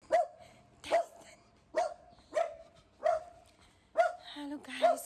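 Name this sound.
dog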